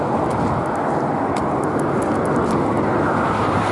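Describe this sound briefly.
Highway traffic noise: a steady roadside rumble.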